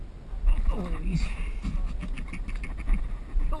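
A short vocal exclamation about a second in, then a run of light clicks at about five a second, and a brief voice again near the end.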